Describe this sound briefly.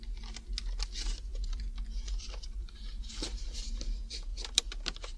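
Close-miked crinkling and rustling of plastic snack packaging, full of small sharp crackles and taps.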